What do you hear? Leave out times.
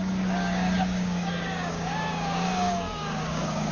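Off-road 4x4's engine running hard under load as it climbs a steep mud track.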